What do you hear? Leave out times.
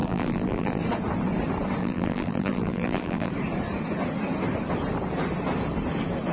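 Passenger train running along the line, wheels clattering over rail joints over a steady rumble.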